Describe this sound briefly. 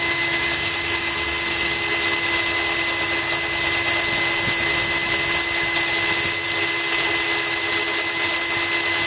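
Cordless drill running steadily at constant speed, its bit grinding a hole into a glass bottle that is kept wet by a trickle of water.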